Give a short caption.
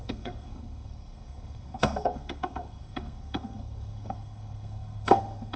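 Scattered sharp metallic clicks and knocks of hand tools and parts being handled at the back of a car engine bay, over a low steady hum.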